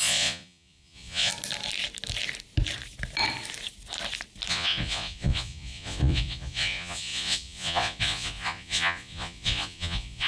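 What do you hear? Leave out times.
Silicone spatula stirring and pressing softening cream cheese in a glass bowl, a string of small irregular squelches, clicks and taps against the glass.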